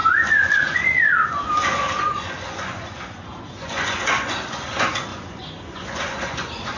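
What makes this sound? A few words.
cable machine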